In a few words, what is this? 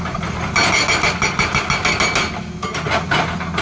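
hydraulic breaker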